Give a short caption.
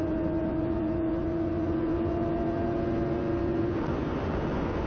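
Porsche 996 GT3 RS's 3.6-litre naturally aspirated flat-six, heard from inside the cabin, pulling hard through the gears. The pitch climbs steadily through each long pull and drops back sharply at each upshift, over a constant rush of road and wind noise.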